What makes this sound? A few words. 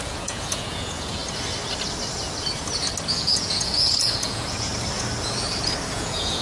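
birds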